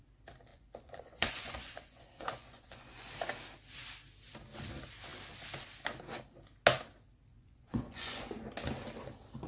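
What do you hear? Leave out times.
Hard plastic of a toy kitchen-set case being handled: irregular scraping, rubbing and clicking as the case and its stove-top lid are turned over.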